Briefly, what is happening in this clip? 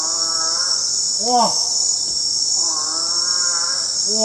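Steady high-pitched buzz of night insects in tropical rainforest, with five short pitched calls rising and falling in pitch, short and longer ones in turn: an exchange of calls with frogs.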